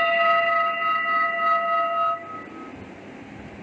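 A singing bowl ringing after being struck: several clear steady tones sound together and fade away about two and a half seconds in.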